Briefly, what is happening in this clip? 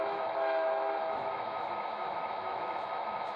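O scale model train running along the layout track with a steady rolling noise.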